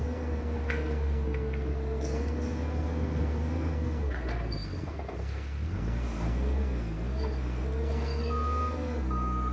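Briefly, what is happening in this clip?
Forklift running and driving.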